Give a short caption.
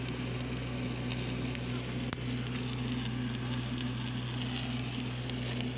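Stick (SMAW) welding arc crackling steadily as a fillet weld is run on a steel beam in the flat position, over a steady low hum.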